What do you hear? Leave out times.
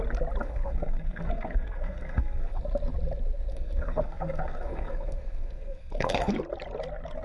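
Water rushing and gurgling past a camera dragged under the water, over a low steady hum.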